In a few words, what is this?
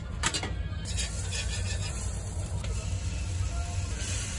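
griddle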